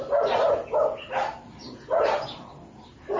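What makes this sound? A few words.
dog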